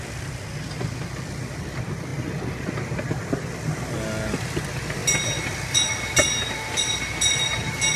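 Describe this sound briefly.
Small-gauge ride-on train running along its track, its wheels and cars rumbling steadily.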